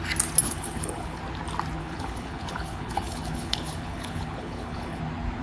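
Black Labrador licking and nosing at a rug, faint mouth clicks, a few soft ticks about half a second in and later, over a low steady hum.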